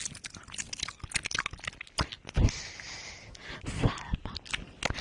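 Close-miked wet mouth clicks, smacks and nibbling on the silicone ear of an ASMR microphone, in many short sharp clicks. A breathy hiss comes about halfway through.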